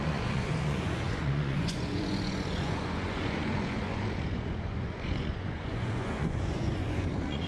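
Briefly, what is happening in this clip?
Steady road traffic on a multi-lane city avenue, with cars, a truck and motorcycles passing.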